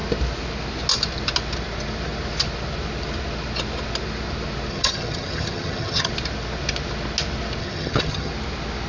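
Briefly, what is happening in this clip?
Irregular light clicks and knocks of hands handling the plastic case and parts of an opened electric fence charger, over a steady low hum.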